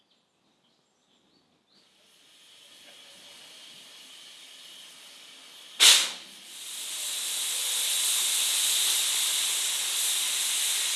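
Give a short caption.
Hunslet-built 1940 narrow-gauge steam locomotive Chaka's Kraal No. 6 hissing steam, with steam escaping from its cylinder drain cocks.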